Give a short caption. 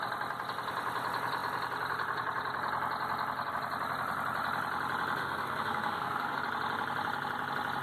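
Detroit Diesel 4-71 two-stroke diesel engine idling steadily.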